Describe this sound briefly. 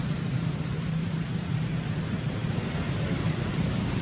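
A steady low hum like a distant motor.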